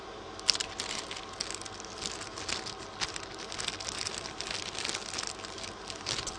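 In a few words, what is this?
handling noise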